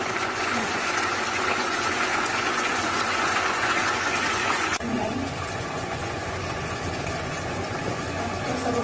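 Chicken pieces frying in a pan, sizzling steadily with fine crackles, cut off suddenly about four and a half seconds in. A lower, duller steady noise follows, with faint voice-like sounds near the end.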